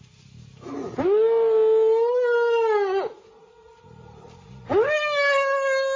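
Spotted hyena giving two long calls, each sweeping sharply up in pitch, holding, then sliding down at the end.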